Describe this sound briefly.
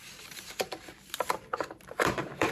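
Perforated cardboard calendar doors being torn open and folded back by hand: irregular tearing and crinkling of card with scattered sharp clicks and scrapes as the doors come free.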